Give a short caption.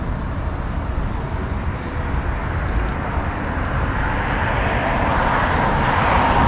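Urban street traffic noise, with a car passing close by.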